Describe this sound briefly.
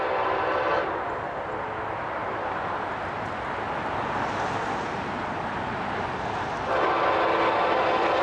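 Norfolk Southern freight locomotive's air horn sounding the grade-crossing signal, long, long, short, long, over the rising rumble of the approaching double-stack container train.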